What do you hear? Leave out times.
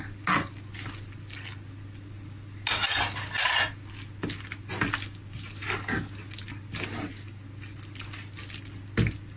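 Wooden spatula stirring minced chicken and tomato sauce in a nonstick frying pan, with scattered scrapes and knocks against the pan.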